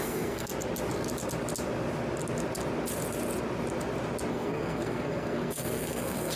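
Light clicks and taps of a plastic fidget spinner being handled on a hard vinyl floor, then set spinning, over a steady low background hum.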